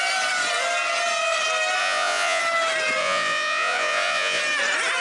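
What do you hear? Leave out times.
Several 1/8-scale nitro on-road RC cars' small two-stroke glow engines running at high revs together, a layered high whine that rises and falls as they are throttled through the corners.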